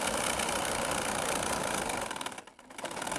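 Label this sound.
sewing machine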